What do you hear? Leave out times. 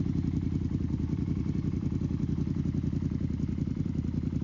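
Yamaha VMax V4 engine in a reverse trike idling steadily, with no revving.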